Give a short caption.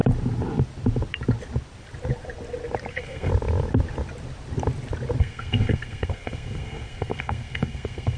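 Canoe on the water heard through a camera dipped below the surface beside the hull: muffled sloshing and gurgling over a low rumble, with irregular knocks and clunks.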